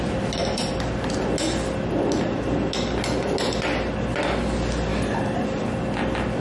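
Light metallic clicks and clinks, scattered and irregular, from hydraulic hose fittings and quick-connect couplers being handled and fitted together.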